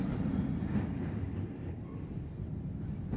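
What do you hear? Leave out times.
Container freight train's wagons rolling past: a steady low rumble with clattering over the rail joints and a high wheel squeal that comes and goes.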